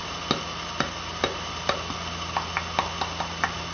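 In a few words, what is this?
clicks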